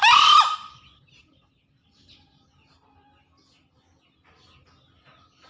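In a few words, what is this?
junglefowl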